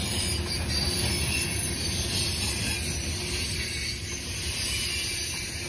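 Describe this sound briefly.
Freight train of CSX open-top hopper cars rolling past.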